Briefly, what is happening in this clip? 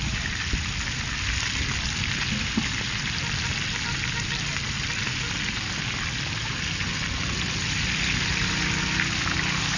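Fish pieces deep-frying in hot oil in a round-bottomed metal pan: a steady sizzle with no pause.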